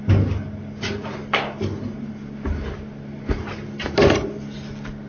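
Scattered light knocks and clicks in a small room, the sharpest one about four seconds in, over a faint steady low hum.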